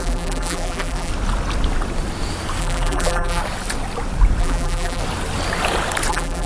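Wind buffeting the microphone with small waves lapping around a wading angler in shallow bay water, and a few faint ticks.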